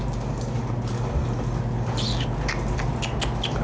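A few light taps of fingers on a phone touchscreen, five or so short clicks in quick succession in the second half, over a steady low hum.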